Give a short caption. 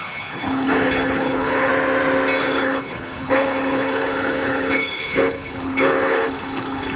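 Steam locomotive departing.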